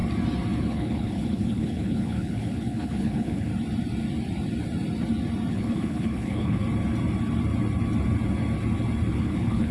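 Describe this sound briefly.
Boeing 777 cabin noise as the airliner rolls along the ground.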